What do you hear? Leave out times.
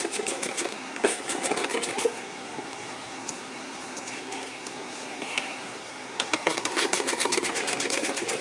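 Hand ratchet clicking rapidly as a socket is spun on the bumper's mounting bolts behind the wheel-arch liner, backing them out. It goes in two runs.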